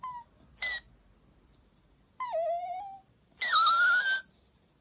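A Shiba Inu whining: two short whimpers in the first second, then two longer whines, the first sliding down in pitch and the second the loudest.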